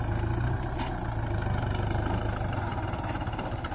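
Kubota tractor's diesel engine running at low throttle, a steady low drone as the tractor pulls slowly across the field.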